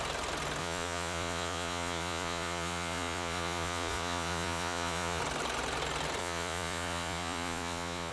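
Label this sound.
truck engine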